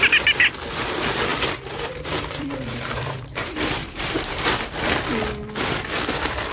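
Plastic packaging bags crinkling and rustling as they are handled and pulled open, with a rapid run of crackles lasting about a second near the start.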